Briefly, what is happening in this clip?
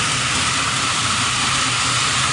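Plarail Advance toy trains and N-gauge model trains running on their track: a steady hissing rattle of wheels on rails over a low electric-motor hum.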